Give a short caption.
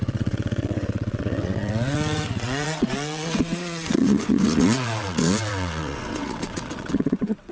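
Yamaha YZ125 two-stroke dirt bike engine idling steadily.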